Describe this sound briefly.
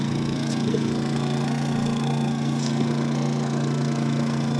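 Portable generator engine running at a steady, even hum, with a couple of faint rustles of paper towel being patted on top.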